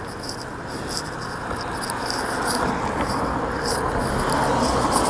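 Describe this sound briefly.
Street traffic.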